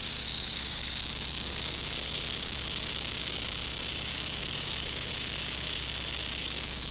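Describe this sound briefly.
A Boeing Stearman biplane's radial engine and propeller running steadily in cruise flight, a loud, even drone heard from the open cockpit along with rushing wind.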